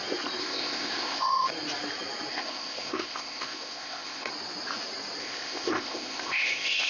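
Outdoor ambience of insects: a steady high-pitched drone with scattered faint clicks, and a louder hissing buzz that sets in near the end.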